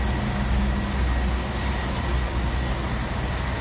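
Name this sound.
paving machinery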